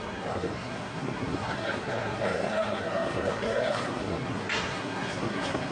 Terminal de barcas, Niterói - RJ. - Terminal de Barcas.
Recording the environment ferry terminal in Niterói: Araribóia Square, waiting room and passenger space inside the boat. The recording was made with a mini-digital recorder.
Gravação do ambiente do terminal de barcas da cidade de Niterói: Praça Araribóia, sala de espera dos passageiros e espaço interno da barca. A gravação foi realizada com um mini-gravador digital.
Niterói - Rio de Janeiro, Brazil, 24 October